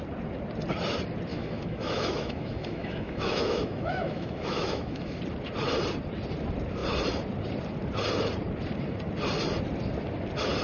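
A runner's rhythmic breathing close to a head-worn camera, one puff of breath about every second and a bit, over a steady low rumble of wind and movement.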